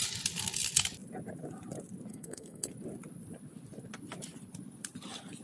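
Open fire of dry brushwood crackling, densest and loudest for about the first second, then settling into a softer low rushing burn with scattered pops.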